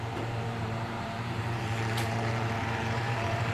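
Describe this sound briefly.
Handheld pulse-jet thermal fogging machine running steadily while spraying anti-mosquito insecticide fog, a low droning hum that slowly grows louder.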